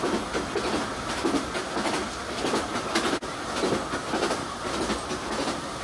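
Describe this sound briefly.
A 15-inch gauge Bure Valley Railway steam-hauled train running, heard from aboard a carriage: steady running noise with a constant run of small wheel clicks on the track.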